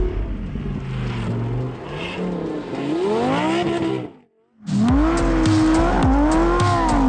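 Lamborghini Huracán Sterrato prototype's V10 engine revving hard as the car slides on gravel, its pitch rising and falling again and again with the throttle. The sound drops out almost completely for a moment about four and a half seconds in, then returns loud.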